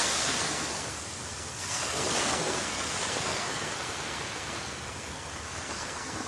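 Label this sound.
ocean waves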